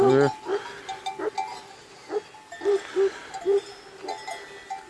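Cowbells on grazing cattle clanking irregularly as the cows walk, a single ringing note repeated every half second or so. A louder, wavering sound stands out near the start.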